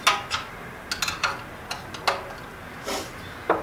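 Irregular sharp clicks and light metallic clatter from handling the air compressor motor's wiring cover plate and small tools on a tabletop, with one longer scrape about three seconds in.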